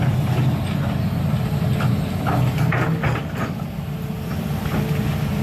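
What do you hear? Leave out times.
Hitachi amphibious excavator's diesel engine running steadily as the machine digs, with repeated knocks and clanks from the boom and bucket working the canal bank.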